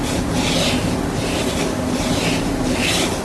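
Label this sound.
paintbrush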